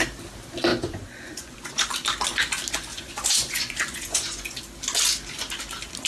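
Hands washing in a small bucket of water: a run of irregular splashes and drips.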